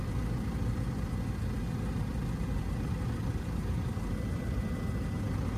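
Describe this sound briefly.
Helicopter cabin noise in flight: a steady, loud drone of engine and rotor with a thin high whine.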